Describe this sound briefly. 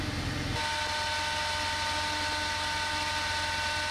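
A fire engine's motor running steadily at a constant speed, its tone changing abruptly several times between shots, with voices underneath.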